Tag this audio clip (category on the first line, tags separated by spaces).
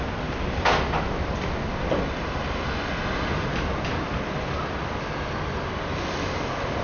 Soundscapes > Urban
city urban